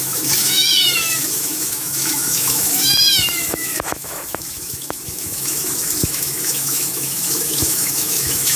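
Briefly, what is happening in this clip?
Scottish Fold kitten meowing loudly and repeatedly, about eight meows each falling in pitch, in protest at being bathed.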